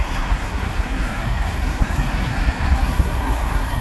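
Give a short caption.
Steady road traffic: cars and other vehicles driving past on a city road, a continuous low rumble.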